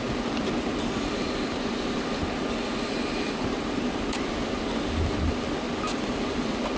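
TIG welding arc on steel, a steady hiss, with a faint click or two. The weld joins homemade spline pieces that lock a Subaru 5-speed transmission's output to its front pinion shaft.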